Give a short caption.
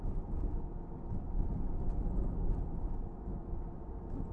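Steady low rumble of a moving vehicle heard from inside, with a faint steady hum and light knocks as it runs over bumps and an uneven surface.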